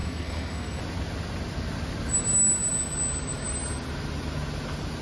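Isuzu city bus's diesel engine running as the bus moves off slowly past close by: a steady low drone.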